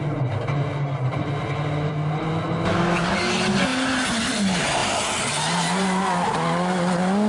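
Škoda Fabia R5 rally car's turbocharged four-cylinder engine running at steady revs, heard from inside the car. About two and a half seconds in, the car is heard from outside instead: a loud hiss of tyres on the road surface, with the engine revs dropping and then climbing again through a corner.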